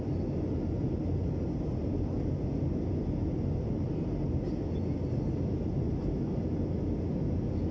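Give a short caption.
Steady cabin noise of an Airbus airliner in flight, heard from a window seat beside the engine: the engines and the airflow make a constant rush.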